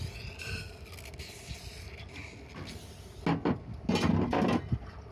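Hands working the metal throttle linkage on a snowblower carburetor. There is soft rubbing and hiss at first, then a burst of loud metallic clicks and clatters about three and a half to five seconds in, followed by a few lighter ticks.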